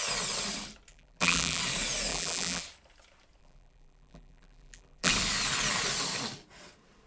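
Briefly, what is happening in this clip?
Power drill boring holes through the wall of a styrofoam (expanded polystyrene) box.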